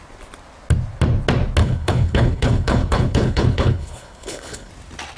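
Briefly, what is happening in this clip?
Claw hammer driving galvanized finishing nails through an LP SmartSide siding panel into the shed's wall studs.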